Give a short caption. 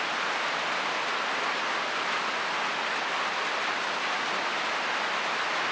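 Rain falling steadily, a constant even hiss with no breaks.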